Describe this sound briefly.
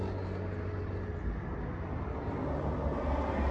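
An engine drawing steadily nearer and louder.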